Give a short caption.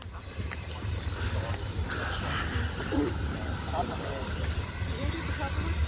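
Outdoor ambience of a group walking: a low, uneven rumble of wind on the microphone and a steady hiss, with faint voices of people nearby.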